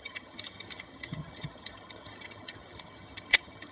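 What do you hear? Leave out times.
Pistol slide being racked by hand.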